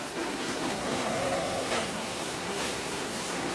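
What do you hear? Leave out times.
Holstein heifers mooing several times, each call rising in pitch.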